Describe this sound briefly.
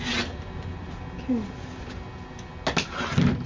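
Rotary cutter and acrylic quilting ruler handled on a cutting mat while trimming fabric border strips to length.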